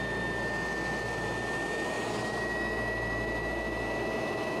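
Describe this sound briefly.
Leaf blower running at full speed, a steady high whine over rushing air, as it blows air through a bladeless-fan ring to spin up a fire tornado.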